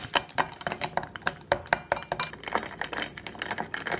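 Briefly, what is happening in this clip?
Ice cubes clinking against a glass as an iced coffee is stirred with a straw.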